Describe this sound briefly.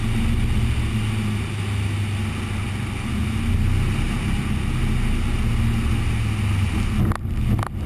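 Idro-Storch ultralight floatplane's engine and propeller droning, with airflow rushing past the wing, the engine note shifting a few times as it descends.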